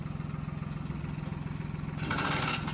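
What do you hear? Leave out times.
Swaraj 963 FE tractor's diesel engine idling steadily.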